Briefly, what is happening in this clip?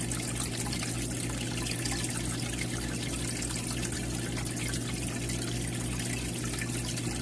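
Aquarium filter return water trickling and splashing steadily into the tank, over a low steady hum.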